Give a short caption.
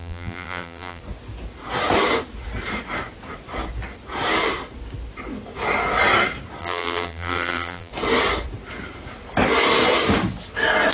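A man breathing hard from the exertion of push-ups.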